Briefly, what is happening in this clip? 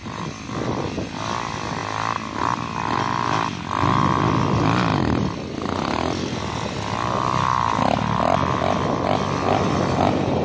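Dirt bike engine revving up and down over and over, its pitch repeatedly rising and falling as the throttle is worked.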